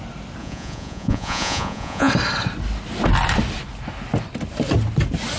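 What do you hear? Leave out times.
Someone getting into a car's driver's seat: several thumps and rustles of clothing and seat.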